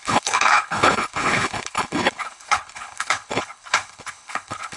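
A single clack about half a second in, then a VersaMark ink pad dabbed repeatedly onto a rubber stamp: a run of light plastic taps, about three a second.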